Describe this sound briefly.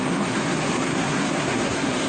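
Muddy water rushing in a torrent through a breach in a tank's earthen embankment, a loud steady roar of falling water.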